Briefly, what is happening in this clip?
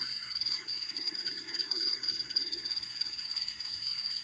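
Crickets chirping: a steady, rapidly pulsing high trill as night ambience on a film soundtrack, heard through a TV speaker, with faint low held notes underneath.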